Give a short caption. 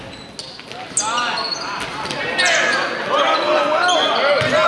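Basketball game on a hardwood gym floor: the ball bouncing and sneakers squeaking in short, repeated chirps, with players and spectators shouting.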